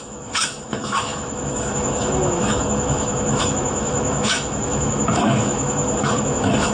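A metal spoon scraping and knocking against a stainless-steel bowl while mixing rice flour just scalded with boiling water into a crumbly dough: about ten short, scattered scrapes and taps. A steady high-pitched whine sounds underneath.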